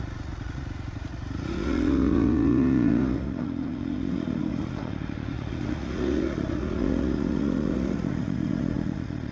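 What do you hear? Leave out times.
Dirt bike engine running on the trail, its pitch rising and falling with the throttle and gear changes.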